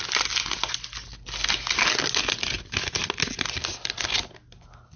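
Plastic wrapper of a Diamond Kings baseball card pack being crinkled and torn open. The crackling stops suddenly about four and a half seconds in.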